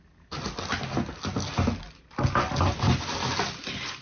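Plastic wrapping and cardboard packaging rustling and crinkling, with small knocks, as a hot-air styler is lifted out of its box. It starts abruptly about half a second in.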